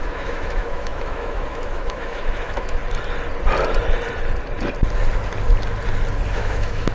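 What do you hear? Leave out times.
Wind buffeting the microphone of a camera riding on a moving bicycle, a gusting low rumble over the steady noise of tyres rolling on the path, with a faint steady hum beneath.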